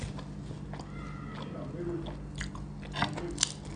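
Close-up eating sounds: soft chewing, then sharp crackles and clicks from about two and a half seconds in as a roast chicken is torn apart by hand and with a fork. A low steady hum runs underneath.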